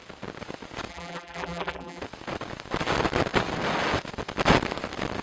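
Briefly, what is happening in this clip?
A metal spoon scraping and clinking against the inside of a pot of hot jam while it is stirred and skimmed, an irregular clatter with sharp clicks.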